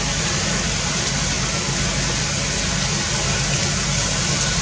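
Steady low rumble with an even hiss and no distinct events.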